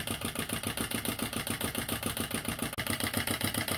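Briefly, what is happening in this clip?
Model flame licker (vacuum) engine running: a fast, even run of clicks from its valve and piston, one set per turn of the flywheel.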